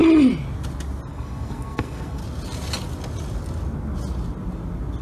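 A person makes a short voiced sound, like a brief hum, near the start. Then come a few faint clicks as wooden chopsticks stir thick honey in a glass jar.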